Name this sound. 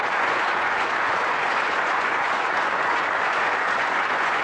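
applause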